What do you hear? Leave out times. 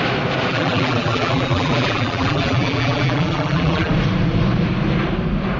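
Boeing 777 airliner's twin jet engines at takeoff power as it climbs out overhead and away.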